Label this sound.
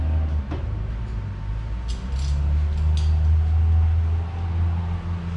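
metal parts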